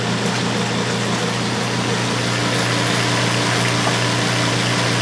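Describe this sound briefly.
1986 Kenmore 60 Series direct-drive top-load washer agitating a full tub of water: the agitator churns and sloshes the water back and forth over a steady hum from the drive.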